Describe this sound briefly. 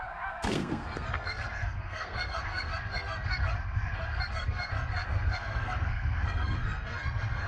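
A large flock of geese honking continuously in a dense, overlapping chorus. Several sharp bangs.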